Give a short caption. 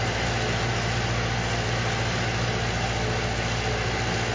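Vintage tractor engine running steadily while driving, heard from the driver's seat.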